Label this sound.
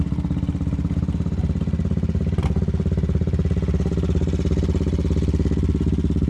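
motorcycle engine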